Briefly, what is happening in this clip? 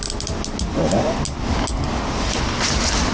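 Handcuffs ratcheting shut on a man's wrists.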